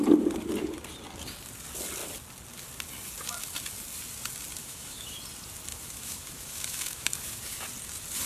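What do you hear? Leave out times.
Clattering of a hinged stainless wire grill basket closing over raw chicken wings and being set on a charcoal kettle grill: a few bursts of sharp metal clanks and rattles. A steady sizzle of the wings over the hot coals follows.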